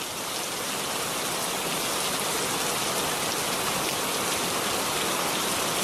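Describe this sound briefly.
Torrential monsoon rain falling on floodwater: a steady, even hiss of rain.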